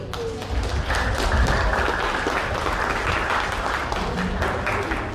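Audience clapping, a dense patter of many hands that swells about a second in and eases off near the end, with some voices mixed in.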